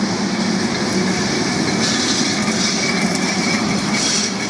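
Lisbon heritage tram rolling past close by on street rails, with a steady rumble of wheels and motor. A faint high wheel squeal joins about two seconds in.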